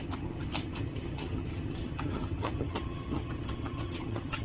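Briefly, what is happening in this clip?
Hands folding a soft flatbread wrap, with scattered small clicks and rustles, over a steady low rumble and hum.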